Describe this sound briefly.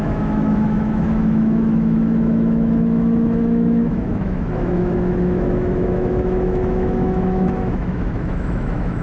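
Renault Clio 182's 2.0-litre 16-valve four-cylinder engine running hard on track with a cone filter intake, heard from inside the cabin.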